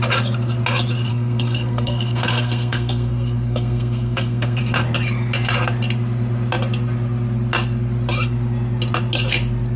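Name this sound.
fork and bowl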